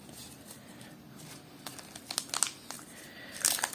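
Foil wrapper of a Pokémon card booster pack crinkling as it is handled: a few light crinkles a little past halfway, then louder crinkling and tearing near the end as the pack is torn open.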